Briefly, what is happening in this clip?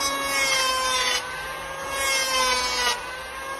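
Electric hand planer running and making repeated passes along a square spruce oar shaft to taper it, each cut adding a rasping burst over the motor's steady whine, which sags slightly under load.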